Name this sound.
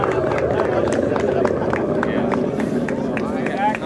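rocket launch recording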